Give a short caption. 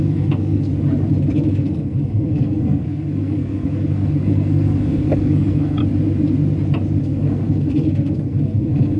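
Steady low machinery rumble with a constant hum, with faint ticks now and then.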